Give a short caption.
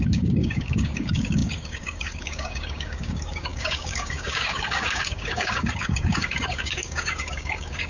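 Tractor-driven rotary tiller working garden soil: a faint steady low engine drone under irregular crackling and ticking.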